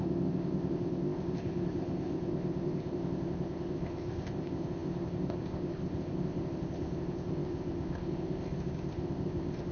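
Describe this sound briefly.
Steady cabin drone inside an Airbus A321 on the ground before takeoff, its engines running, with a strong constant hum through it and an occasional faint click.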